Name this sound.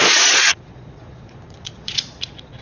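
power tool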